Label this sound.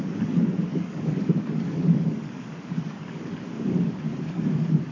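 thunderstorm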